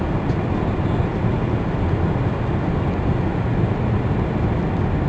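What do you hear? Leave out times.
Cabin noise inside a Boeing 777 airliner in flight.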